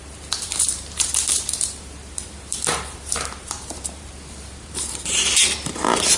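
Rustling and scraping of a cardboard tablet box and its paper instruction sheet being handled, in irregular bursts that grow busier and louder over the last couple of seconds.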